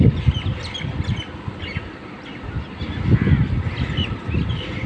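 Birds chirping with many short calls, over irregular low gusts of wind buffeting the phone microphone that are strongest at the start and again about three seconds in.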